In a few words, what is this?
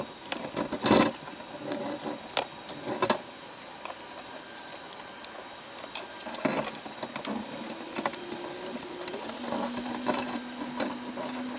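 machine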